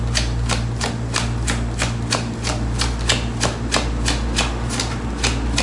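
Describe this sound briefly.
A tarot deck being shuffled overhand by hand.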